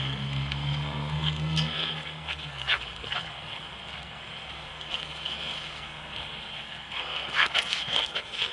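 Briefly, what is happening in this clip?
American pit bull terrier playing in snow, making small dog sounds.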